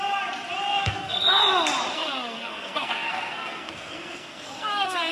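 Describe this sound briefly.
Spectators and coaches shouting and calling out over one another in a gym during a wrestling match, with four dull thumps spread through it.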